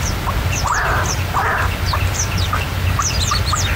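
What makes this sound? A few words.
birds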